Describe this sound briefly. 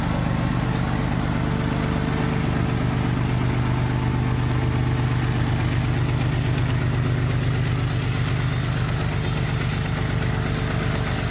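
A steady, loud engine drone with a strong low hum, holding even throughout.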